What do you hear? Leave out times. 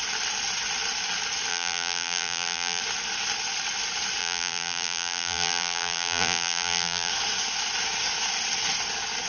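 Beef strips and vegetables sizzling steadily in a hot honeycomb-textured stainless fry pan, with a spatula stirring and scraping through them now and then.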